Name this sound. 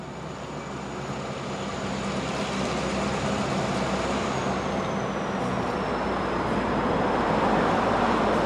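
diesel locomotive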